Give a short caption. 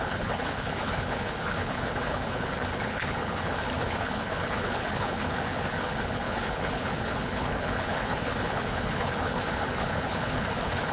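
Fish head curry simmering in a pan on a gas hob, a steady bubbling noise throughout.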